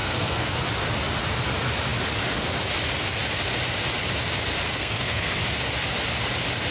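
Steady, very loud crash of water from a broken underground pipe, a jet shooting 30 to 40 feet into the air and pouring down like very hard rain. The filmer takes it for a burst water or sewer main. The rush grows a little hissier about two and a half seconds in.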